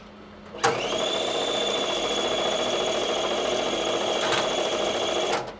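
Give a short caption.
Akai GX-F95 cassette deck fast-winding a tape. After a click.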